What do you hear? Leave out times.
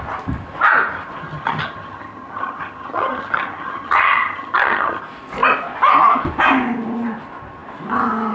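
Dogs tussling, among them an Irish wolfhound and cairn terriers.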